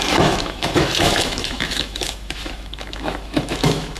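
Scissors snipping through the clear plastic film and packing tape wrapped around a cardboard parcel, the plastic crinkling in irregular bursts. Busiest in the first second and a half, quieter in the middle, with more crinkling near the end.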